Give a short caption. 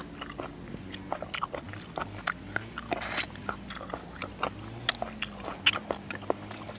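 Close-up eating sounds: a man biting and chewing crunchy raw green vegetables and salad, with many sharp crunches and mouth clicks.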